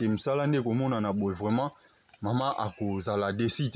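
A man talking over a steady, high-pitched chirring of insects.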